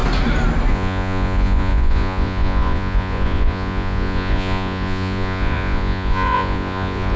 Sitting in the corner, Traffic Sound, Near the old settlements, Residents voice conversation, Binaural recording, Zoom H6+ Soundman OKM II